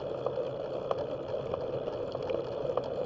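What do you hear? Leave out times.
A bicycle pulling away from a stop.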